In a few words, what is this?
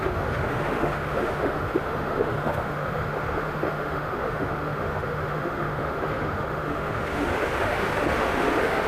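surf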